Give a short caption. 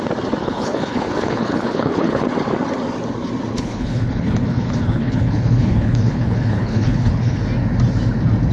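Car driving slowly along a road, with tyre and engine noise heard from inside the cabin.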